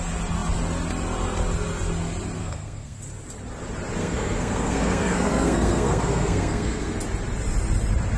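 Passing motor traffic: a steady engine hum, then a louder rushing swell with low rumble from about three and a half seconds in.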